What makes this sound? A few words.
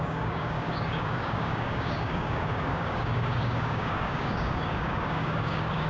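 traffic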